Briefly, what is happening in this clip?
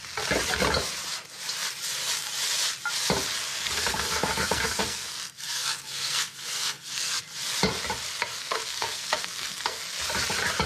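A knife chops cilantro on a wooden cutting board.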